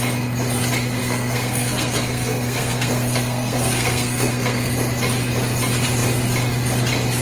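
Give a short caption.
High-speed tube cartoning machine running: a steady low hum under a continuous mechanical clatter from its conveyor and carton-handling mechanisms.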